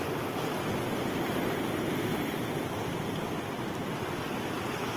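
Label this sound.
ocean waves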